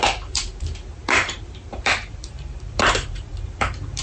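Single Pull 'N Pop fidget toy being popped: a series of sharp pops, about one a second, with fainter clicks between, the loudest about a second in and three seconds in. Its pop is louder than that of the smaller poppets.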